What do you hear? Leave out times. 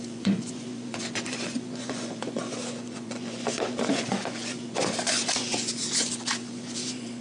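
Plastic packaging crinkling and paper leaflets rustling as they are handled: scattered short crackles and rustles, over a faint steady low hum.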